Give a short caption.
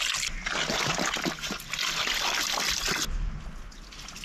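Water from an outdoor spout pouring into a metal colander of raw pork pieces, splashing and sloshing as the meat is rinsed and turned by hand.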